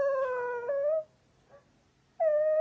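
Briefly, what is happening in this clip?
A gravely ill puppy crying over and over.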